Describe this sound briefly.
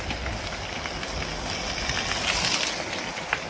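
Steady rush of wind on the microphone over the low rumble of a fat bike's wide tyres rolling on wet pavement, with a few faint ticks.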